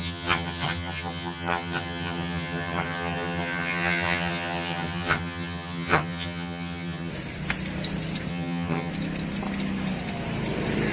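Wooden pestle grinding ketoprak peanut sauce on a plate, scraping and rubbing with scattered sharp clacks as it knocks the plate, over a steady low background hum.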